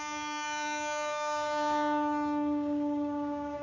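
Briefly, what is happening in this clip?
Air horn of a WAP7 electric locomotive sounding one steady tone almost without pause as the train approaches and passes, the continuous honking that follows an alarm-chain pull.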